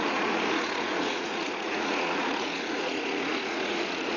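A pack of Bandolero race cars running at racing speed on a short oval, their small single-cylinder engines giving a steady, high-pitched buzz as they pass.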